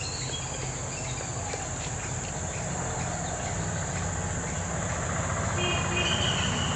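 Insects droning steadily at a high pitch over a faint low rumble, with a brief high chirping call near the end.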